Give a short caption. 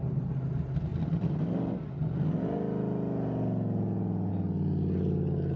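Car engine idling steadily.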